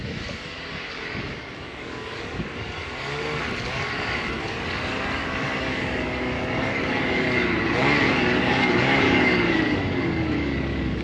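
A small vehicle's engine running, its pitch rising and falling as it speeds up and slows. It grows steadily louder to its peak about two-thirds of the way through, then eases off.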